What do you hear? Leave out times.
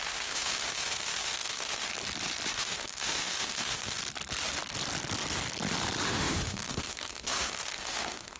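Clear plastic bag crinkling and rustling as hands pull it open.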